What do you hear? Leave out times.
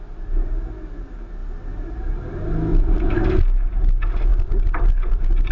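1999 Subaru Forester's flat-four engine pulling under load up a rocky climb, heard from inside the cabin.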